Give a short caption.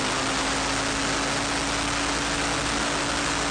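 Rotax 503 two-stroke twin-cylinder engine running steadily on a Challenger 2 ultralight, with its propeller turning.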